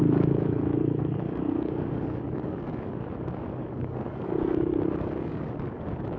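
Honda Supra X 125 FI motorcycle engine pulling hard as the bike accelerates. It surges loudly just after the start, eases off, and surges again briefly around four and a half seconds in.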